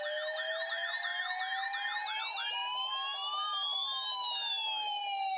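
Several Midland weather radios sounding their alert alarms at once on receiving a NOAA Required Weekly Test. A fast warbling siren-like tone stops about halfway through, while a slow wail rises and then falls, with short beeps on and off.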